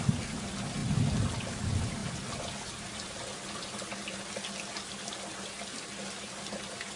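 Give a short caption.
Recorded rain and thunder: a steady hiss of rainfall with rolling thunder.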